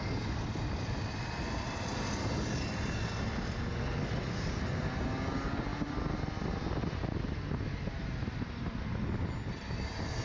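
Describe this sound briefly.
Racing kart engine idling with a steady low note at a standstill.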